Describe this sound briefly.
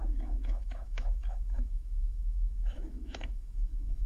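Alcohol pad scrubbed over the keycaps of a Happy Hacking Keyboard Type-S. It starts with a few scattered strokes.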